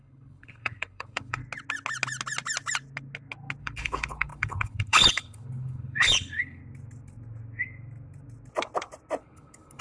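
Indian ringneck parakeet calling: a fast clicking chatter for about two seconds, then sharp screeches, four in all, with a few short clicks between them.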